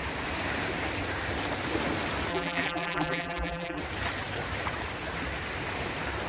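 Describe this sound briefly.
Steady wash of small waves and shallow seawater at the shoreline, a constant noisy rush with no distinct events.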